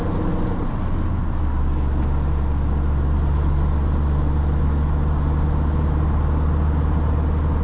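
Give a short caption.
Cabin sound of a Mini One R50's 1.6-litre four-cylinder petrol engine driving the car through its five-speed manual gearbox, with road noise.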